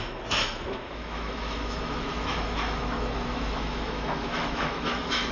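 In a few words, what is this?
granite knocks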